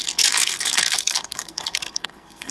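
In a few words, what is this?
card pack wrapper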